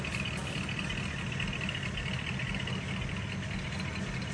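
Vehicle engine idling steadily, a low-pitched running sound that stays even throughout.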